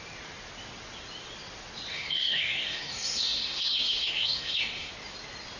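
A songbird sings one short phrase, about two seconds in: high whistled notes, then a run of quick downward-sweeping notes. A steady outdoor hiss runs underneath.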